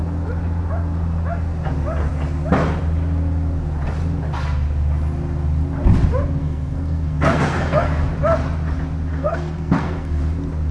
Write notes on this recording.
demolition of Shirleys house, abandoned since 2005, burnt out 2010, my dogs, Sophie and Shirley barking